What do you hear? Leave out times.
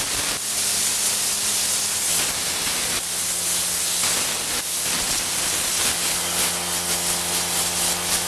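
21 L/min pressure washer's lance jet spraying onto sandstone paving and edging: a steady hiss, with the machine's low hum underneath.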